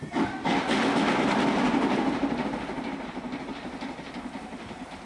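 LMS Royal Scot class steam locomotive 46115 Scots Guardsman working a train, with steam hissing from its open cylinder drain cocks and the wheels clattering on the track. The sound swells suddenly about half a second in, stays loudest for a couple of seconds, then slowly fades.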